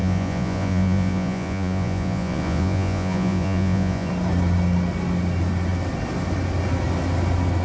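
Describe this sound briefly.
Engine of a farm vehicle running hard and steady with an uneven pulsing note, as the vehicle struggles bogged down in mud.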